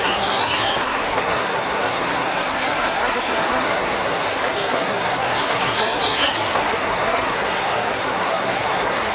Soundscapes > Nature
AMBForst MTR Distant Creek, Animals, Birds 01 ShaneVincent PCT25 20250713
Distant flowing water, birds, animals, and general forest ambience. This recording, along with the others in this pack, were taken during a 50-day backpacking trip along a 1000 mile section of the Pacific Crest Trail during the summer of 2025. Microphone: AKG 214 Microphone Configuration: Stereo AB Recording Device: Zoom F3 Field Recorder
animals, birds, distant-water, field-recording